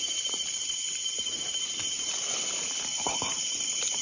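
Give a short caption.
Steady high-pitched chorus of night insects such as crickets, with faint rustling and crackling of leaves and twigs as someone moves through undergrowth.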